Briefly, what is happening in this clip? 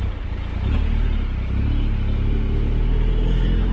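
Motorcycle engine running while riding, over a steady low rumble.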